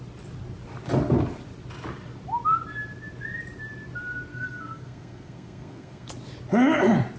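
A person whistling a short phrase: one note sliding up, then a few held notes stepping up and down. A loud breathy burst comes about a second in, and a short voiced sound falling in pitch near the end is the loudest moment.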